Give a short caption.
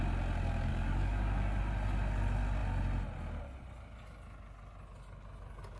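Massey Ferguson 385 tractor's four-cylinder diesel engine running steadily while it pulls a tine cultivator through the soil.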